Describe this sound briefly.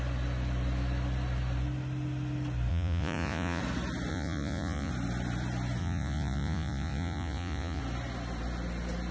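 Bulldozer's diesel engine running steadily under power, its note shifting a few times.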